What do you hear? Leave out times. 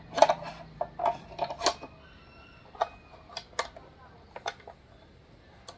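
Clicks, taps and small scrapes of an AR-7 rifle's receiver and plastic buttstock being handled as the receiver is screwed into the stock.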